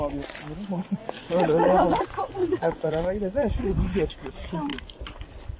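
Several people talking, not clearly picked out, with scattered short clicks and scuffs of footsteps on a gravelly path.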